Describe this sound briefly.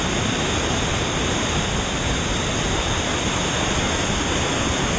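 Misol-Ha waterfall pouring, a loud, steady rush of falling water heard from right behind and under the cascade, with water splashing over the camera.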